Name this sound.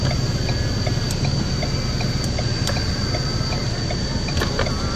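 mirror motor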